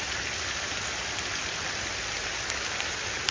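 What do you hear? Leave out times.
Steady, light pattering rain, with faint ticks of single drops here and there.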